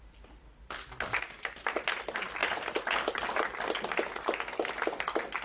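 Audience applauding, starting suddenly about half a second in after a brief hush and going on steadily.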